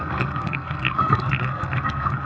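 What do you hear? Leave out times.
Track bike riding flat out on a wooden velodrome, heard from a camera mounted on the bike: a steady droning hum from the tyres on the timber boards and the drivetrain, with a rush of air and faint ticking throughout.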